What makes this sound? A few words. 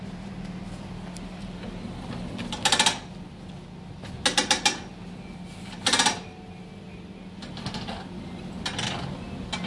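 air inflator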